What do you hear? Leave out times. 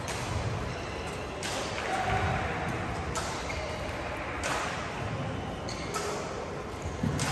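Badminton racquets striking shuttlecocks on the surrounding courts.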